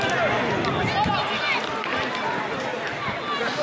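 Several voices of footballers and spectators calling and shouting across an outdoor football pitch, overlapping and indistinct, with a couple of sharp knocks.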